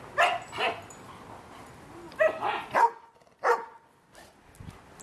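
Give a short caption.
Short, sharp dog barks as a pit bull–Doberman mix puppy and a beagle play-fight.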